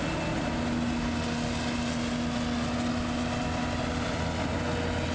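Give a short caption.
Heavy farm machinery running steadily during maize chopping: the drone of a forage harvester's and tractors' engines, with several steady whining tones over the noise.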